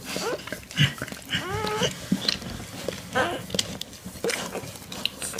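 Newborn Labrador puppies squeaking faintly, a short rising squeal about one and a half seconds in and another later, over soft wet clicks of the mother licking and the puppies suckling.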